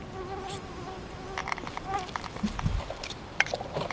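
A flying insect buzzing steadily for about two seconds, its pitch wavering slightly, then stopping. It is overlapped and followed by rustling and sharp clicks from handling in the grass, loudest near the end.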